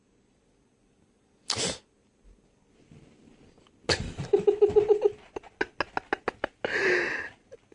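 A short sudden sneeze about one and a half seconds in. Then a louder sudden burst comes, followed by a quick run of short pitched pulses, a few light clicks and a breathy burst near the end.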